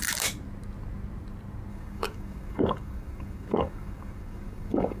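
A person gulping water from a glass, close to the microphone: a sharp sip at the start, then four swallows about a second apart.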